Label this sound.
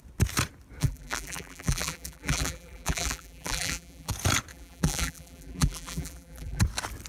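digging tool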